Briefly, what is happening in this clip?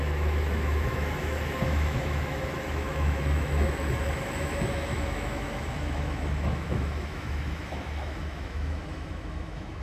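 TransPennine Express diesel train pulling away.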